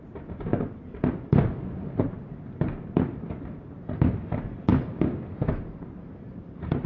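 Colangelo Fireworks aerial display: a quick, irregular string of shell bursts and bangs, about two a second, sometimes in clusters of two or three, each trailing off in a short echo.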